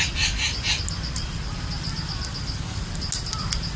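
Small screwdriver working at a plastic shampoo bottle's cap: a few faint ticks, then one sharp plastic click a little over three seconds in, over quiet outdoor background with a faint steady high tone.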